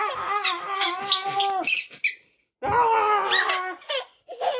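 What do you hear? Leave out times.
A baby laughing.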